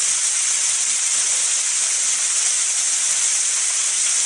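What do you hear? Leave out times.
Waterfall pouring onto a shallow rocky pool, a steady hiss of falling water and spray.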